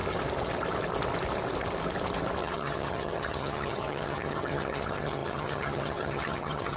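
Chicken and potato curry boiling in a large black iron wok, a steady bubbling and sizzling with fine crackles.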